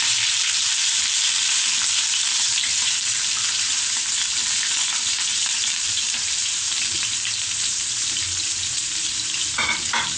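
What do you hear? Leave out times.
Freshly rinsed bitter gourd (karela) pieces sizzling as they shallow-fry in hot ghee in a wok.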